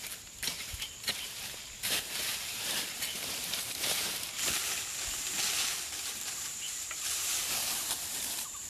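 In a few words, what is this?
insects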